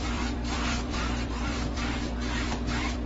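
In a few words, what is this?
paintbrush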